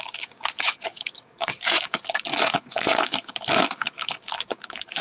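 A trading card pack's plastic wrapper being crinkled and torn open by hand: a run of irregular crackling rustles, loudest through the middle.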